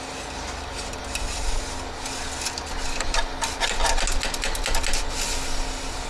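A quick run of about a dozen light clicks, roughly five a second, from hands working parts on top of the truck engine while the oil is checked. A low rumble comes before them.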